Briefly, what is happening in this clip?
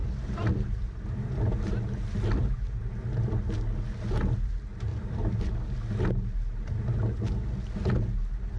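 A rowing eight under way at race pace, with wind buffeting the microphone and water rushing past the hull.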